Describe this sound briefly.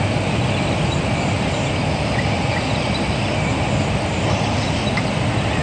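Steady outdoor background noise with a low rumble throughout and a few faint, short high chirps.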